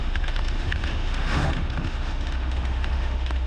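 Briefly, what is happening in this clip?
Leisure kart engine running at race pace, its note climbing again and again as it accelerates, heard under heavy wind buffeting on an onboard microphone.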